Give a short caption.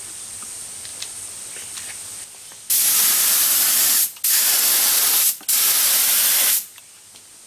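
Compressed-air gravity-feed spray gun spraying wood finish in about a dozen short bursts of hiss.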